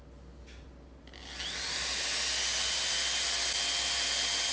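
Total TG105136 550 W corded impact drill switched on about a second in, spinning up and then running steadily with no load at about 1,400 rpm, its speed limiter set low. A steady whine sits over the motor hiss.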